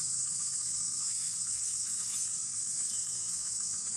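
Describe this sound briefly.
Steady, high-pitched drone of forest insects.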